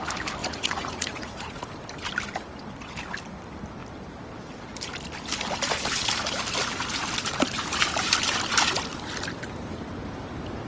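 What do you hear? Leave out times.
A giant Alaskan malamute wading and stepping through a shallow creek.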